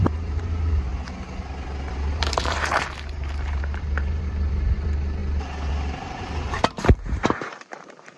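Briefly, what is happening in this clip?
A car tyre slowly rolls over and crushes a run of objects, including a plastic squeeze bottle, sausages and a pressurised drink can, giving a series of cracks, pops and splats over the low rumble of the car.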